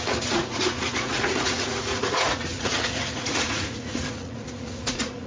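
A large sheet of wallpaper rustling and crinkling as it is handled and rolled up, with a louder crinkle about two seconds in.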